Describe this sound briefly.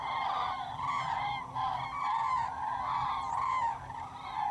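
A large flock of migrating birds calling in flight overhead.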